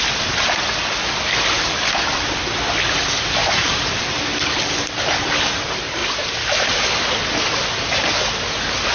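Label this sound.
canoe paddling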